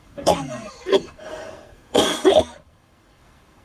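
A man coughing several times in quick succession over the first three seconds, the last two coughs coming close together.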